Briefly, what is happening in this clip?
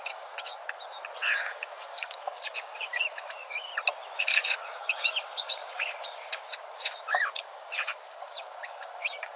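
Birdsong: several small birds chirping and trilling in quick, overlapping phrases over a steady low background hiss.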